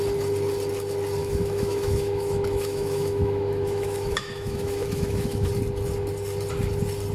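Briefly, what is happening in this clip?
Wire whisk scraping and clinking against a stainless steel bowl as eggs and sugar are whisked by hand over a bain-marie to dissolve the sugar.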